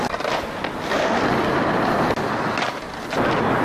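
Skateboard wheels rolling on asphalt. A single sharp clack of the board comes near three seconds in, followed by a lighter knock about half a second later.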